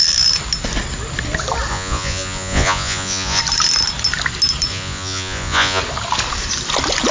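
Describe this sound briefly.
Small river running steadily, with scattered clicks and splashes from a hooked hampala being played toward the bank on a spinning rod and reel.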